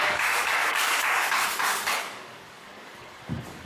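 Rhythmic hand clapping, about three to four claps a second, that stops about two seconds in. A single low thud follows near the end.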